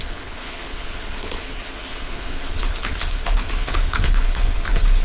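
Typing on a computer keyboard as a short line of code is entered: a single key click about a second in, then a quick run of keystrokes from about two and a half seconds in until shortly before the end.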